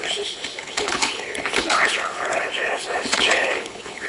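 An indistinct, low-voiced person's voice, with many sharp clicks and taps scattered through it.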